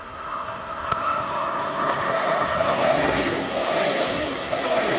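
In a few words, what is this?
train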